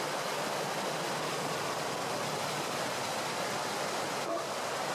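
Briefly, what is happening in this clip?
Muddy stormwater rushing steadily along the curb and street, overflowing from a backed-up storm drain during a heavy rainstorm.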